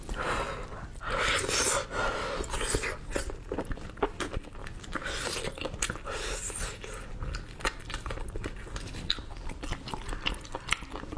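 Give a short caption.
Close-miked mouth sounds of a person biting and chewing braised meat on the bone: wet, sticky bites and chewing with many small clicks and smacks, going on throughout.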